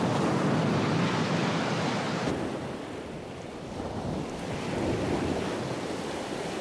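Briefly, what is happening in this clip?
Ocean surf.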